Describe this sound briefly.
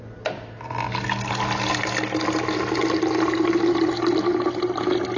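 Water dispenser filling a plastic water bottle.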